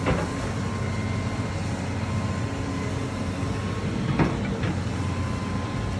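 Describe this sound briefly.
Hitachi excavator's diesel engine and hydraulics running steadily, with a held whine, while it tears down a house.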